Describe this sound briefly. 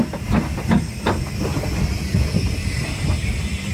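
Hunslet Austerity saddle-tank steam locomotive No. 198 pulling a train out of a station.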